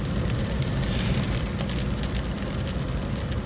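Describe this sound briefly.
Steady road and engine noise inside a car moving along a wet road in rain, with fine raindrop ticks on the windshield.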